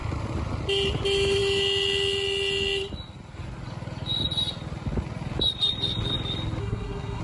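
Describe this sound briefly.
Motorbike riding along a road, its engine running under wind noise on the microphone.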